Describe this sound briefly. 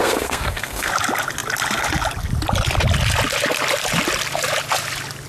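A hooked brown trout splashing and thrashing at the surface as it is brought in and scooped into a landing net.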